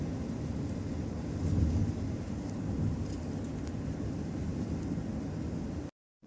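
Steady low rumble of a car on the move, heard from inside the cabin. The sound cuts out abruptly for a moment near the end.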